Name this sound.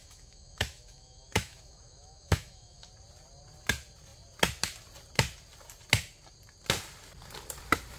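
wood chopping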